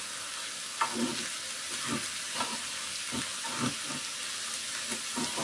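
Wooden spatula stirring and tossing chopped vegetables and sago in a non-stick frying pan, about ten soft scraping strokes over a faint steady sizzle of frying.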